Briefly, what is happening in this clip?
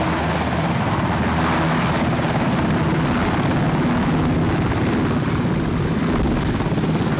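UH-60 Black Hawk helicopter coming in to land close by, its rotor and turbine noise loud and steady throughout.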